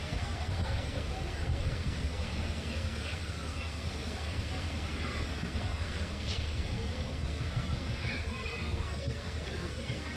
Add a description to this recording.
at the bathing spot, an der badestelle des ziegeleiparks mildenberg; recorded in occasion of the 2015th chaos communication camp, aufgenommen ebenda